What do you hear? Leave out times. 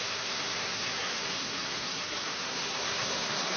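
Steady hiss of heavy rain on a flooded city road, with vehicle tyres swishing through the standing water.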